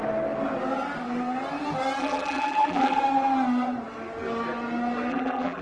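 2016 Formula 1 car's 1.6-litre V6 turbo hybrid engine running at speed on the circuit. The engine note rises and falls with throttle and gear changes and is loudest around the middle.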